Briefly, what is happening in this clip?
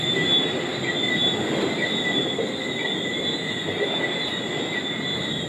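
Night-time chorus of insects, a steady high-pitched chirring at a few fixed pitches, over a faint low background murmur.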